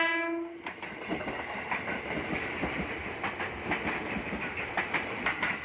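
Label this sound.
train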